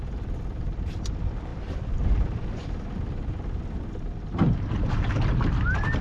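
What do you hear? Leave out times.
Wind buffeting the microphone and water around a small aluminium dinghy, with a few scattered knocks.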